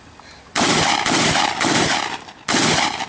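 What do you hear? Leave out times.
Four shotgun shots fired in quick succession, each a loud blast that trails off briefly.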